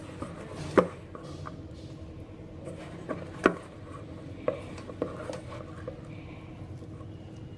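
Hands kneading soft wheat-flour dough in a stainless steel bowl: quiet squishing broken by scattered sharp knocks of the hand against the steel, the loudest about half a second in and about three and a half seconds in. A faint steady hum underneath.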